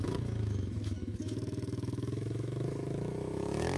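Pit bike engine running, its pitch climbing as it revs up near the end.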